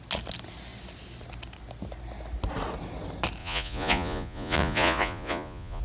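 Small plastic Littlest Pet Shop toy figures and accessories being handled and moved about on a surface: scattered clicks and taps, a quick cluster of them about four and a half seconds in, with light scraping and rustling between.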